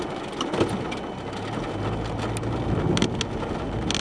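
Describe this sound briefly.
Steady noise inside a car in the rain, with scattered taps.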